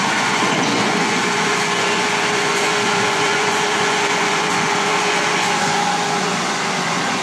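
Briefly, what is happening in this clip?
Front-lift garbage truck running.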